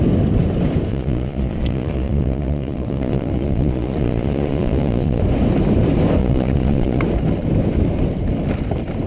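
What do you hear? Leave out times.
Downhill mountain bike riding fast over a loose gravel and rock trail: tyres grinding over the stones with heavy wind rush on the camera's microphone, all low and continuous.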